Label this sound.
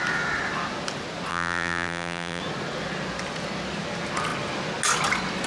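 bird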